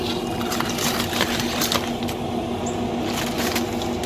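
Aluminium foil crinkling and rustling in irregular crackles as a foil packet is peeled open, over a steady mechanical hum.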